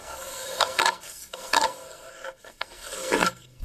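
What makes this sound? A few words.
pencil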